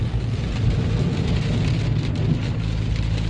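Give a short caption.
Heavy rain pelting a moving car's roof and windshield, heard from inside the cabin, over a steady low hum of the engine and tyres on the wet road.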